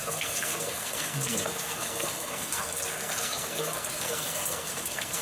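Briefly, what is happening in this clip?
Forest stream running, a steady rush of water.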